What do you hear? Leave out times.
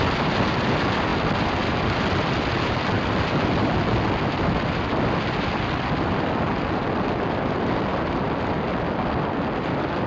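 Steady, loud rush of wind buffeting the microphone on a moving motorcycle, with road and engine noise blended in.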